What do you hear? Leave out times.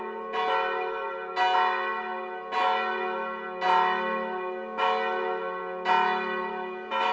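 Several church bells swinging and ringing together in the tower, including bells with strike notes of F-sharp and A-sharp.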